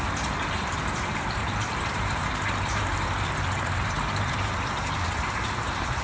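Steady background noise: a low rumble under an even hiss, with faint light ticks now and then.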